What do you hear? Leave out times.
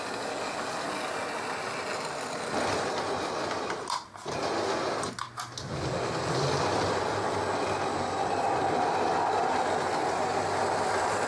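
H0-scale model trains running on a layout.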